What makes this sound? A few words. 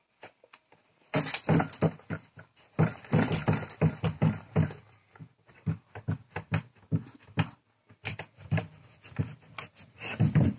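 cardboard box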